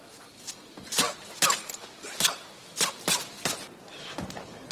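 Short, sharp, irregular sounds of a man shadowboxing in boxing gloves, about seven or eight of them spread through the few seconds.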